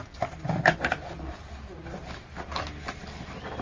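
A Jack Russell terrier's claws tapping on a wooden floor as it moves around and noses into a cardboard box, in scattered light clicks and taps with one sharper knock about a second in.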